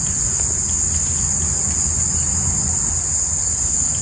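Steady, high-pitched chorus of summer insects buzzing without a break, with a low rumble underneath.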